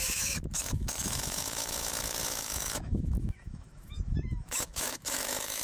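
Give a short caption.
Cordless drill driving screws into a wooden fence brace and post. A few short blips come first.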